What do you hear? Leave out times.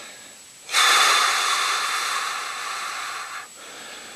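A man breathing out heavily.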